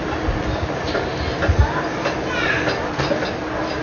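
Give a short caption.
A plastic washing-machine inlet hose connector being fitted onto a kitchen faucet: a few soft knocks and small ticks from the handling, with faint voices in the background.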